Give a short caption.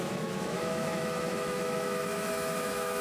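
Several Shay geared steam locomotives passing close, their steam whistles blowing together in one long chord over the rush of steam and exhaust.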